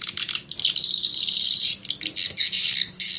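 Recorded swiftlet calls played through the tweeter speakers of a swiftlet-house amplifier, a lure sound for drawing swiftlets into a nesting building: first a run of rapid clicks, then a continuous high twittering, breaking into pulsed chirps near the end.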